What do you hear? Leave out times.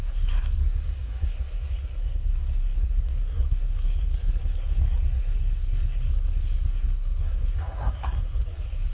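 Wind buffeting the microphone of a camera held on a pole outside a car window: a steady, unsteady-textured low rumble, with faint voices now and then.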